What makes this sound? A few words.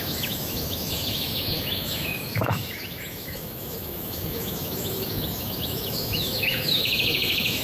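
bird ambience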